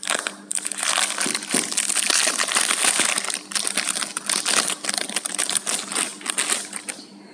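Thin clear plastic wrapping crinkling and crackling in quick, irregular bursts as it is handled and pulled off a plastic cushion compact case. It dies away shortly before the end.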